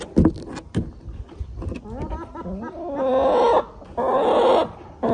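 Chickens clucking, then three loud, harsh squawks in the last three seconds, each about half a second long. A few sharp clicks come near the start.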